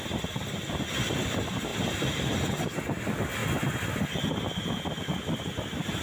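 CNC turning lathe machining a spinning part under a flood of coolant: steady running and cutting noise with coolant splashing, and a thin high whine that drops out and returns a few times.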